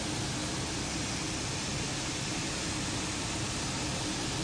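Steady, loud drone of a light aircraft's engine and rushing airflow, heard inside the cockpit.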